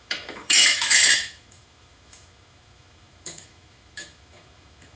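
Shop-built tiny power hammer's pneumatic air hammer fired in one short burst of about a second, a hissing blast of air and rapid striking. A few light metal clicks and taps follow as the tool and its S7 steel die are handled.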